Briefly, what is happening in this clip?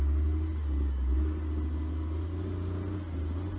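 Diesel engine of a Caterpillar 950G wheel loader running under load as it pushes snow, a deep steady rumble whose pitch rises and falls as the machine works.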